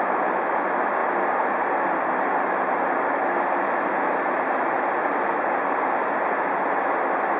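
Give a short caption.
Steady rushing hiss of a standing DR Class 23.10 steam locomotive, echoing under a station roof.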